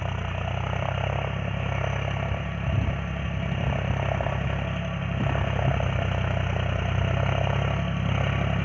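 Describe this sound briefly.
John Deere utility tractor's diesel engine running steadily under load as it pulls a spring-tine cultivator through the soil.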